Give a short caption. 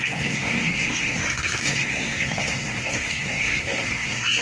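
A large flock of young broiler chickens calling all at once in a dense, steady chatter, with occasional wing flapping.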